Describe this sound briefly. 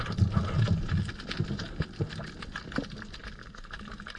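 Water sloshing and gurgling, with many short clicks and knocks scattered throughout.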